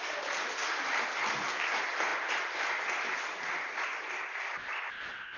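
Congregation applauding, a dense patter of many hands clapping that dies away near the end.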